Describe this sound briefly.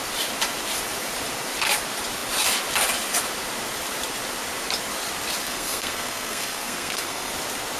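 Thin insulated wires being handled and tidied by hand, with scattered short clicks and snips from a small hand tool, over a steady low hiss.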